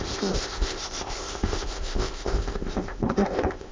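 Handheld eraser scrubbed back and forth across a whiteboard, wiping off marker drawing: a dry, steady rubbing that dies away near the end.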